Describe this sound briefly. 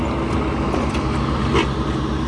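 Excavator diesel engine running steadily with its auger attachment working in rocky ground.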